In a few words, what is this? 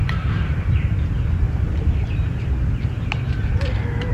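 outdoor ambience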